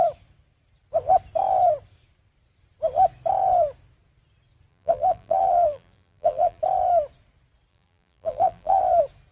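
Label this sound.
birds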